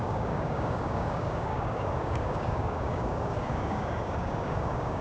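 Steady low outdoor rumble with no distinct event, with a faint high warble about halfway through.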